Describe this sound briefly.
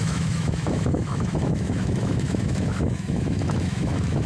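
Motorcycle engine running steadily while under way, with wind and road noise.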